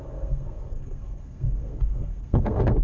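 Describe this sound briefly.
Wind buffeting the microphone as a steady low rumble.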